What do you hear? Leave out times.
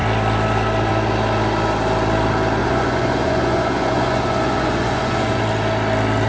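TAFE diesel tractor engine running at a steady speed while pulling a rotary tiller through wet paddy soil, a continuous even drone with no change in pitch.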